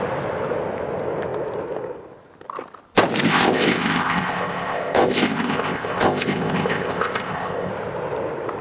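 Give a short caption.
Semi-automatic gunfire from an AR-15 pistol with a roughly 7-inch barrel, firing steel-cased Russian 5.56/.223 rounds. Loud single shots come in quick, irregular strings.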